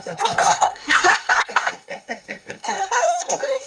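A nearly three-month-old baby laughing heartily in quick, repeated bursts.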